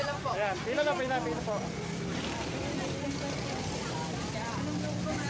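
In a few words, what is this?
vehicle engine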